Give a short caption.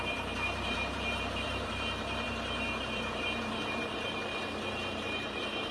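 Jelcz 315 fire engine's diesel running as it reverses, with a reversing alarm beeping rapidly and steadily.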